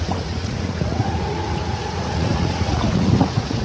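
Wind buffeting the phone's microphone over floodwater, a steady rumbling hiss with a few small clicks. A faint thin high tone comes in about a second in and fades out near three seconds.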